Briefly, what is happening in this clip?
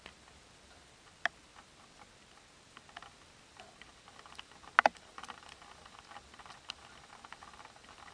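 Scattered heavy raindrops hitting a hard surface close to the microphone.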